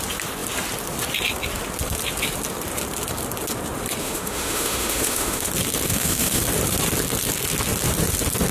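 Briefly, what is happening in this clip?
A twig-and-tinder campfire catching: dry sticks crackling with sharp pops that come more often as it burns.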